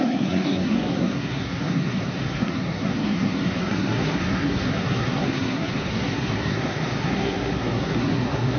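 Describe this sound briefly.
Busy road traffic: jeepneys, a truck, cars and motorcycles running and passing in a steady rumble.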